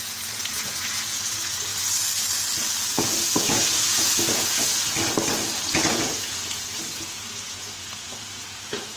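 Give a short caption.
Sliced bitter gourd frying in a pan of hot oil and spices, sizzling steadily.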